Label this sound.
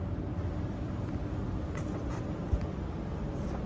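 ambient noise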